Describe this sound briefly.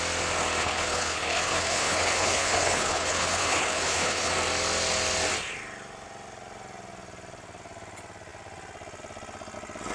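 Honda GX35 four-stroke brush cutter engine running at a steady high speed while cutting grass, its pitch wavering slightly under load.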